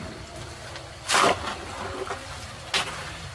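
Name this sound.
hoe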